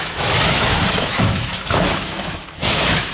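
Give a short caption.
Plastic bags and wrappers rustling and crinkling as trash is pushed and pulled about, in a dense irregular crackle, with a few dull thumps.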